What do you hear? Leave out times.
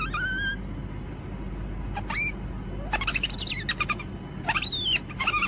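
Palm civet (musang) calling.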